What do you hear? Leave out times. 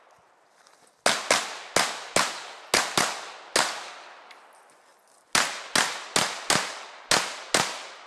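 IPSC Open-division pistol fired rapidly at targets: about sixteen shots in three strings, mostly in quick pairs, with short lulls between strings while the shooter moves between firing positions. Each shot is a sharp crack with a brief echo tail.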